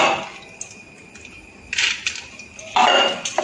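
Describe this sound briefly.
Washed split moong dal dropped by the handful into an empty pressure cooker, the hand scraping against a steel bowl: three short clattering bursts.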